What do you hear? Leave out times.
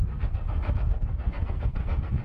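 Strong wind buffeting the microphone with a heavy low rumble, over the rushing sound of a steam train working in the distance.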